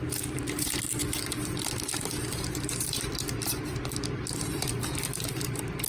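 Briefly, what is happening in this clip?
Foil wrapper of a Pokémon trading-card booster pack being torn open by hand, crinkling and tearing in short bursts.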